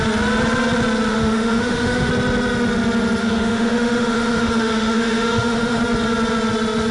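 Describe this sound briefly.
Tarot Robocat 280 FPV quadcopter's motors and propellers whining loudly, heard close up from the onboard camera, the pitch wavering a little as the throttle changes in flight.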